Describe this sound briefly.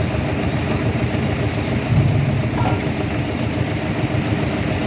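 Heavy diesel truck engine idling steadily.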